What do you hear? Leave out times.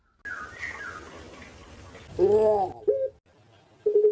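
A puter pelung, a domestic collared dove bred for long calls, cooing.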